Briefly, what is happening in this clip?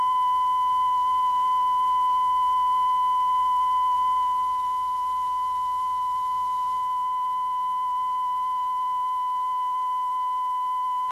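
Television line-up test tone sounding with colour bars.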